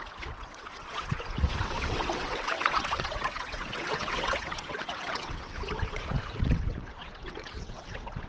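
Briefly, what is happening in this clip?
Shallow river water rushing and rippling steadily, with scattered small clicks and low bumps of handling noise.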